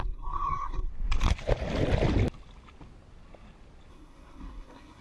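A short cry, then a loud splash lasting about a second as a kayak tips over and its paddler goes into the lake; it cuts off sharply, leaving faint water sounds.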